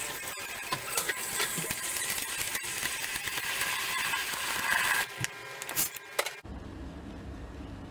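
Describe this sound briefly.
Home pump espresso machine at work.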